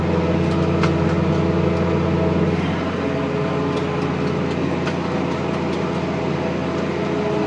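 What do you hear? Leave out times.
New Holland 6090 tractor's six-cylinder diesel engine running steadily under load, pulling a five-furrow plough, heard from inside the cab.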